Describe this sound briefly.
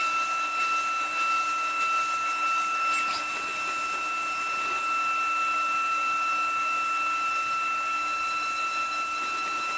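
CNC milling machine's end mill cutting an aluminium workpiece: a steady high-pitched whine over a hiss.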